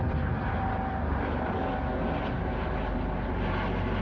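US Coast Guard helicopter flying overhead, its engine and rotor running steadily with a faint whine, over the wash of heavy surf.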